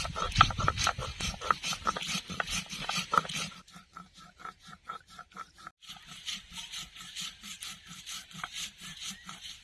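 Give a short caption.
Stone grinding roller worked back and forth on a stone slab (shil-nora), crushing dried red chillies and coriander seeds into paste.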